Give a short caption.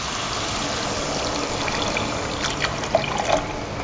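Hot water being poured steadily into a pan of chicken pieces, carrots and peas, adding the liquid for the stew's broth.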